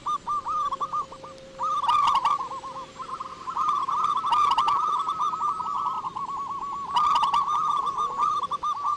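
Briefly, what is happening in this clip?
Zebra dove (perkutut) cooing: rapid trilled, staccato coo phrases repeated one after another with hardly a pause.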